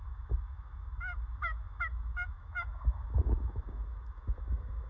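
A run of five turkey yelps in quick succession, about two and a half a second, each a short clear note, over a low rumble.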